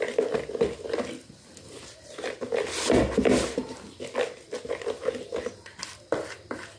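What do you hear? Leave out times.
Kitchen utensils knocking and scraping against bowls and a baking pan, with dishes clattering.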